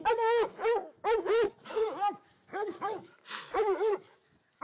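Coonhound barking repeatedly at a caged raccoon, short loud barks at about two or three a second with a brief lull near the end.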